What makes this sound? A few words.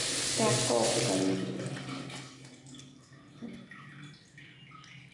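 water tap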